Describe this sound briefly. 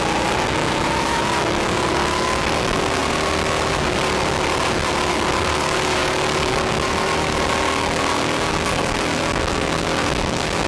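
Go-kart engine heard from onboard the kart at race speed, its pitch climbing under throttle and falling off when the throttle is lifted for the corners.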